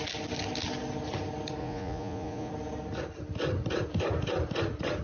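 A halved coconut being grated by hand, its flesh rasped against a grater in quick, regular strokes of about four or five a second. The strokes start about halfway through. Before them there are a few sharp clicks over a steady hum.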